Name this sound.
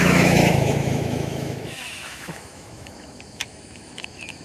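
vehicle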